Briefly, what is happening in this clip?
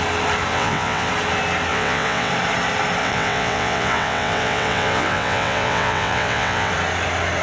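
Antonio Carraro SRH 9800 tractor running under load and driving a mera PTO forestry mulcher, its rotor shredding brush and small trees into the soil.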